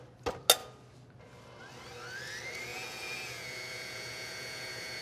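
Electric stand mixer with a whisk attachment: a few clicks and knocks as the head is lowered and locked, the loudest about half a second in, then the motor starts with a rising whine that settles into a steady run. It is creaming butter, sugar and sour cream for a cake batter.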